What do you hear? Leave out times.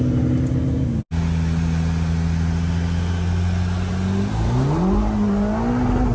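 Several supercar and hypercar engines running at low speed as the cars roll past in a line, their notes overlapping and rising and falling with small blips of throttle.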